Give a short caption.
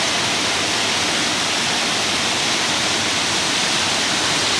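Swollen river in flood after constant rains, its muddy water rushing steadily.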